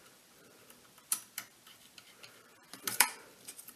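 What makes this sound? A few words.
record changer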